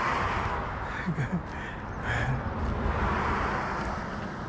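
Cars passing on the road close by, a rushing tyre-and-engine noise that swells and fades at the start and swells again about three seconds in.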